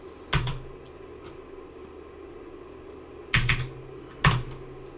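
Computer keyboard keys clicking as a terminal command is typed: one keystroke about half a second in, then a short run of keystrokes around three and a half to four and a half seconds in. A faint steady hum lies underneath.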